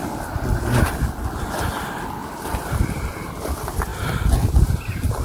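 Wind buffeting a phone microphone outdoors: an uneven low rumble with a few faint clicks.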